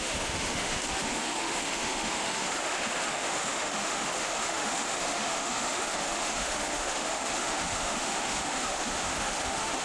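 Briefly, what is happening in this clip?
Fast-flowing river rushing over shallow rapids.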